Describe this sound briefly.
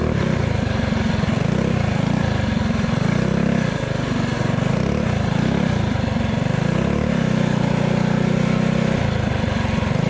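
Pit bike engine running under load as it is ridden.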